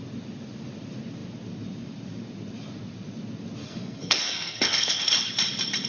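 A steady low background hum, then about two-thirds of the way in a quick run of sharp, ringing clinks of hard objects striking one another.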